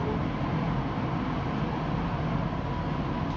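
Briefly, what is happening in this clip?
Electric local train running, heard inside the passenger car.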